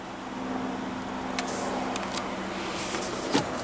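Steady low hum inside the cabin of a 2016 Volvo XC90 idling, with a few faint clicks scattered through it.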